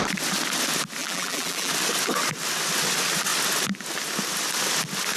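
Steady rain falling on vegetation, an even hiss with scattered sharp taps.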